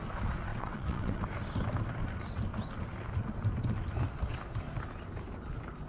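Fat tyres of an electric mountain bike crunching and rattling over a loose gravel track while climbing, with wind rumbling on the microphone. A bird chirps briefly about one and a half seconds in.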